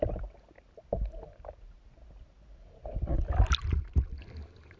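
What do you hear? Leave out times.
Water splashing and sloshing around a kayak as it capsizes and rolls back up again and again.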